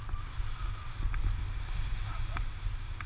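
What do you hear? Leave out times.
Wind rumble on the microphone and constant knocking and rattling of a mounted action camera jolting over a rough gravel dirt road.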